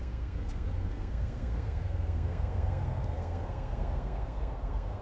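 Steady low rumble with a faint, even hiss above it, with no clear events.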